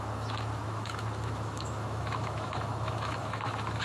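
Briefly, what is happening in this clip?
Scattered light clicks and taps of birds at a sunflower-seed feeder.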